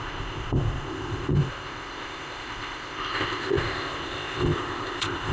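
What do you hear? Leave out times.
Water lapping and slapping against a plastic sit-on-top kayak hull.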